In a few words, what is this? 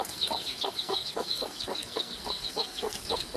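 animal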